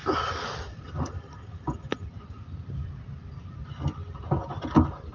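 Scattered light clicks and knocks of hands working a plastic fuel-line quick connector off a car's in-line fuel filter, with a sharp click at the very start and a busier cluster near the end.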